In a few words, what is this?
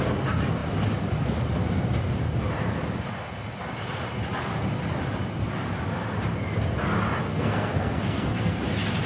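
freight train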